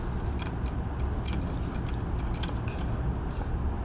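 Scattered light clicks and taps of lab equipment being handled, burette, clamps and glassware on a ring stand, irregular and a few each second, over a steady low room hum.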